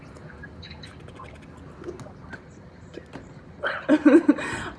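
A few faint clicks against low room tone, then a woman laughing out loud from about four seconds in.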